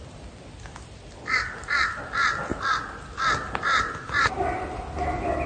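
A crow cawing in a quick run of about eight short calls over some three seconds, starting about a second in, followed near the end by a lower, drawn-out sound.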